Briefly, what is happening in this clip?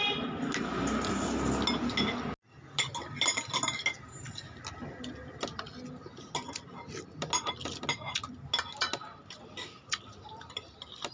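Metal spoons and forks clinking and scraping against plates during a meal, in many quick, irregular clicks.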